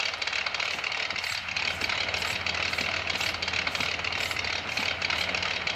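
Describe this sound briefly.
The small electric motor and gear drivetrain of a 1/35-scale micro RC crawler whine as it drives, and the pitch rises and falls with its speed.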